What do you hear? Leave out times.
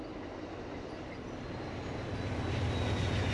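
Amtrak Pacific Surfliner passenger train approaching and passing close by.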